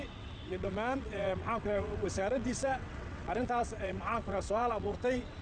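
A man talking continuously in Somali, over a steady low rumble of street traffic.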